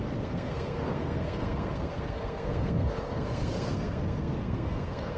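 A small boat's motor running steadily under way, with strong wind rumbling on the microphone.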